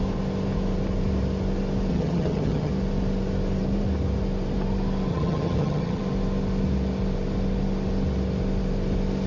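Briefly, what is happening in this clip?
Tow boat's engine running steadily at towing speed: a loud, even drone.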